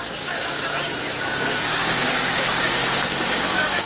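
A pickup truck's engine idling, a steady low hum, under a wash of outdoor background noise that grows a little louder partway through.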